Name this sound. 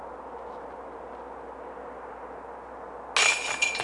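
disc golf basket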